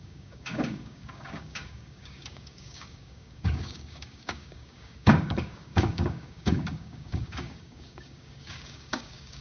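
Irregular knocks and thunks of resin Chiavari chair parts being handled and fitted together during assembly, with a cluster of the loudest knocks in the middle.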